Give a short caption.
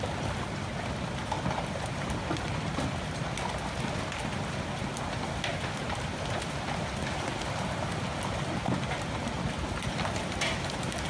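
Heavy rain pouring down steadily, with scattered sharp taps of drops striking a nearby surface.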